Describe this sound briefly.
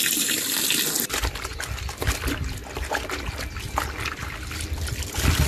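Water from an outdoor tap pouring into a plastic tub of cloth napkins.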